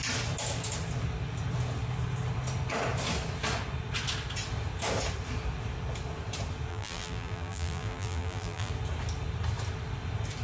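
Irregular clicks and knocks of hands working with cables and fittings, the two loudest about three and five seconds in, over a steady low hum.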